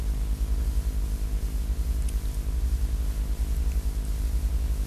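A steady low electrical or fan-like hum with faint hiss: the recording's background noise, with no other events.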